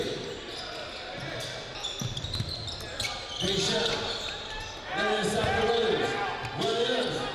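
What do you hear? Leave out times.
Live game sound in a gymnasium: a basketball bouncing on the hardwood court amid voices from players and spectators, carrying through the large hall.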